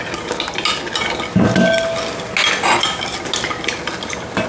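Spoons stirring and tapping in bowls of dissolving lime Jell-O and Cool Whip, with light clinks of utensils against the dishes. A duller knock with a short ring comes about one and a half seconds in.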